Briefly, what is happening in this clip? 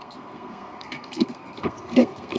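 Irregular clicks, taps and scrapes of small hard parts being handled while the rear wiper motor's gearbox cover is refitted and its screws put back.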